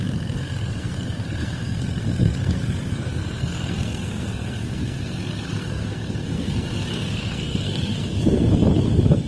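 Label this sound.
tractor engine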